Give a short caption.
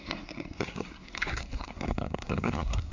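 Handling noises around a rainbow trout in a rubber-mesh landing net: irregular clicks, knocks and small water splashes, with wind buffeting the microphone in low thumps.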